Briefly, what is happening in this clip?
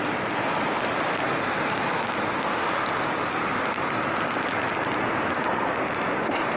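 Steady distant jet-engine noise of a Boeing 777 rolling out after landing, easing off slightly, with a few faint ticks scattered through it.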